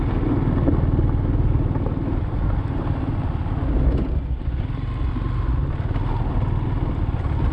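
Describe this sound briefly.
Yamaha 150 cc single-cylinder motorcycle engine running steadily while riding along a gravel road, mixed with low rumbling noise.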